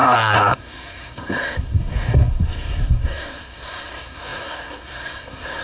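A man's loud strained groan during a heavy barbell squat, falling in pitch over about a second, followed by low thuds and then heavy panting breaths.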